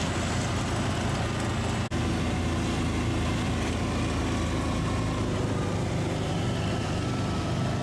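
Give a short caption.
Engines of lifted trucks and off-road vehicles running and driving by in a steady rumble.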